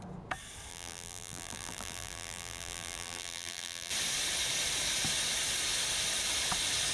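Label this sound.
water flow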